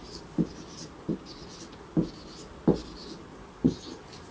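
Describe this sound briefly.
Marker pen drawing on a whiteboard.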